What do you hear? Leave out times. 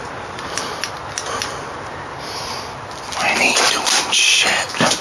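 Scattered knocks, creaks and crunches of footsteps and handling on a debris-strewn floor around an old wooden door.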